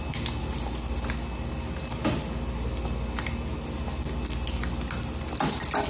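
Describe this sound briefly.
Cumin seeds crackling in hot oil for a tadka: scattered sharp pops over a steady sizzle.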